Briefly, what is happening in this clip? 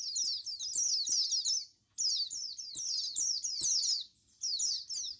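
A crowd of caged white-eyes (pleci) singing and twittering together.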